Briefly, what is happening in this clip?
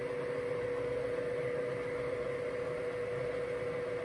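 Milling machine spindle running steadily with a drill bit in the chuck, drilling holes in a steel plate, an even hum throughout.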